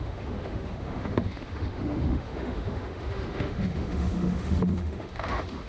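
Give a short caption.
Wind buffeting the microphone and water rushing and slapping along the hull of a small sailboat under way. There are short splashes now and then over a steady low rumble.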